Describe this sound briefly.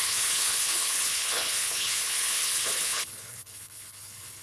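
Fennel seeds and whole spices in hot oil in a steel pot give a few faint pops.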